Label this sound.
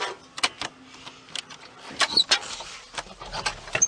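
clanking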